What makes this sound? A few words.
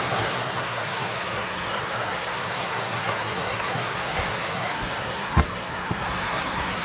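stream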